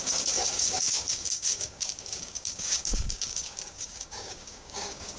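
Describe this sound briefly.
An adult Saint Bernard and a Saint Bernard puppy play-fighting on paving: scuffling and many short clicks of paws and claws, with brief dog vocalisations.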